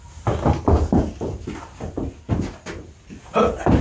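Footsteps and scuffing of a person moving sideways to catch a thrown pair of rolled-up socks: a run of short, irregular soft knocks, loudest about a second in.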